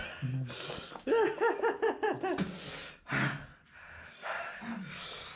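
A man's gasps and heavy breaths, with a quick run of short pitched 'ah' cries about one and a half seconds in: a burning-mouth reaction to very spicy instant noodles.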